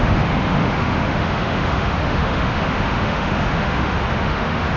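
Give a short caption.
Steady rushing noise of wind and breaking ocean surf, with no distinct events.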